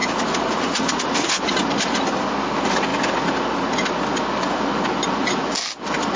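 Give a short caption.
Steady mechanical hum with light metallic clinks and clicks as steel parts and clamps are handled during fabrication.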